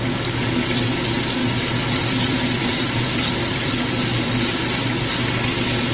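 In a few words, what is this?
frying steak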